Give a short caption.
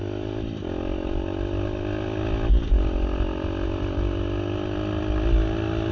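Small off-road vehicle engine running under load on a rough trail. Its pitch rises and falls with the throttle and dips briefly several times.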